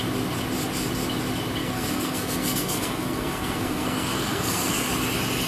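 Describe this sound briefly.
Pencil drawing on paper: faint scratching strokes of the pencil tip, coming in short irregular runs, over a steady low hum.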